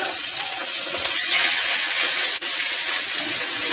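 Curry-seasoned chicken pieces sizzling as they are laid into a smoking-hot stainless steel wok with a little oil. The sizzle gets louder about one and a half seconds in.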